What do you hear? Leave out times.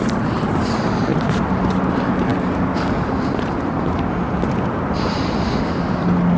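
Steady highway traffic noise.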